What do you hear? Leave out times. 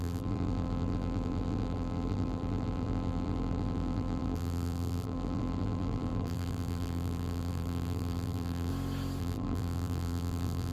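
Airbrush spraying paint in short hisses with brief stops.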